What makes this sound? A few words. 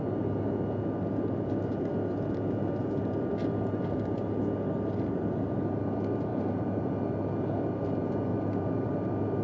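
airplane cabin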